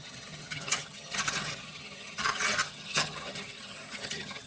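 Battery-powered Takara Tomy Plarail EF510 toy locomotive switched on, its small electric motor and plastic gearbox whirring steadily. Several short plastic clatters come from the toy cars being handled.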